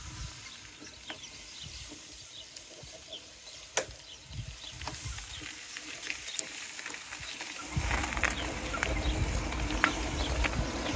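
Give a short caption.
Footsteps and scattered light clicks on a paved path while walking.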